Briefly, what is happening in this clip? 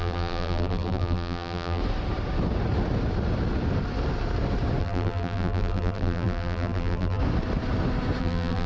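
Onboard sound of a motorcycle at road speed: a loud, steady rush of wind on the camera microphone, with the engine running underneath.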